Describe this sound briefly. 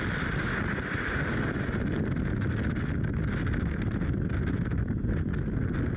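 A moving vehicle's steady, loud low rumble, with wind buffeting the microphone.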